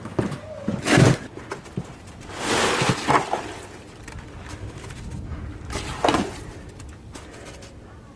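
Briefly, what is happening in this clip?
Steel trowel scooping wet mortar from a bucket and spreading it along the top of a concrete wall: irregular scrapes with sharp clicks and knocks of metal on bucket and block.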